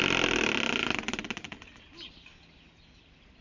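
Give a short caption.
Small birds chirping on and off over a steady background hiss.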